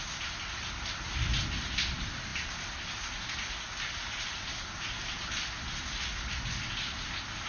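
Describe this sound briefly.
Thunderstorm rain falling steadily as an even hiss.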